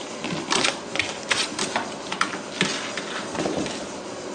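Ragdoll kittens scratching and batting at a cardboard cat house: irregular light clicks, taps and scrapes of claws on cardboard.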